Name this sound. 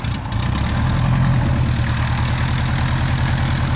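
aircraft engine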